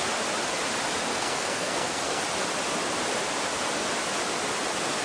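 Salto Álvar Núñez, one of the Iguazú Falls, pouring heavy muddy water over rock: a loud, steady rush of falling water.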